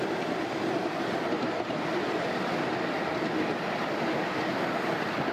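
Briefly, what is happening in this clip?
Miniature steam railway train running along a raised track, heard from a passenger truck behind the locomotive.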